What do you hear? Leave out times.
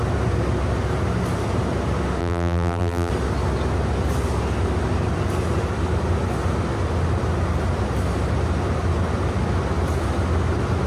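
Diesel locomotive idling at the platform, a steady low engine drone.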